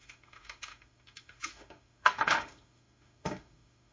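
Metal tape mechanism and plastic case of a Commodore C2N cassette drive being handled and set down on a wooden tabletop: a run of light plastic and metal clicks and rattles, a louder clatter a little past two seconds, and a single knock about three and a half seconds in.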